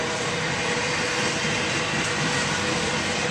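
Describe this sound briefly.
Double-stack intermodal freight train's container well cars rolling past at speed: a steady, unbroken rush of steel wheels on rail with a faint steady tone running through it.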